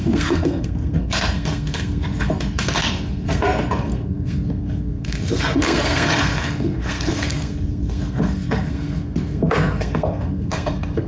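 Bottles and jars being handled and set down on a pantry shelf: scattered light clicks and knocks, with a short stretch of rustling about five and a half seconds in.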